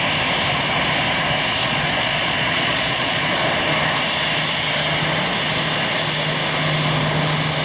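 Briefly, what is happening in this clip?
Airbus A320-family airliner's two turbofan jet engines running steadily as it taxis: a loud, even whine with steady high tones over a rushing hiss.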